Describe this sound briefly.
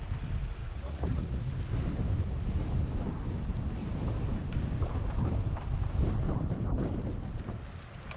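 Wind buffeting the microphone of a camera on a moving bicycle, a loud, steady low rumble, with tyre and road noise underneath.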